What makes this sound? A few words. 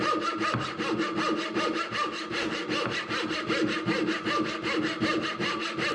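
coping saw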